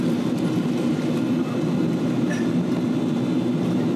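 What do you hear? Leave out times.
Cabin noise inside a Boeing 777-200 airliner in flight: the steady, low drone of the engines and the airflow past the fuselage, with a constant hum and a few faint clicks.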